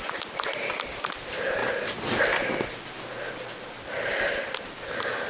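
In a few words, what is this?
clicks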